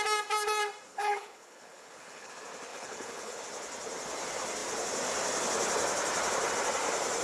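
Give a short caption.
Electric locomotive's horn sounding a quick series of short blasts.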